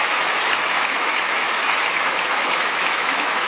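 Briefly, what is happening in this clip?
A chamber full of legislators applauding.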